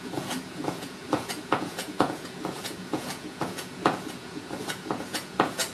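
Cleaver chopping strips of fresh coconut meat on a plastic cutting board: a run of sharp knocks of the blade striking the board, about two a second and unevenly spaced.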